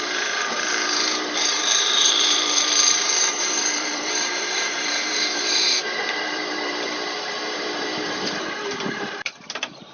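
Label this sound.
nail gun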